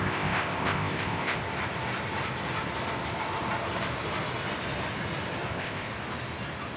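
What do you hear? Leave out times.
Freight train cars rolling past.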